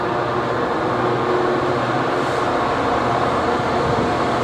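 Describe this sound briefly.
Class 66 diesel-electric freight locomotive's EMD 12-cylinder two-stroke engine working under power as it approaches, a steady engine note growing louder throughout.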